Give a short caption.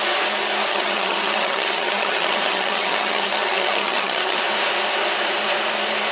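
Steady hiss and low hum of room tone, with faint scratching of a pencil tracing around a paper template on a wooden board.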